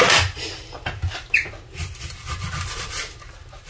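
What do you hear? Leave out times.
Irregular knocks and clatter of things being handled, with a few loud sharp ones and quieter rustling between.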